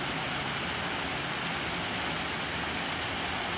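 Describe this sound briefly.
Steady rushing splash of a decorative fountain's falling water.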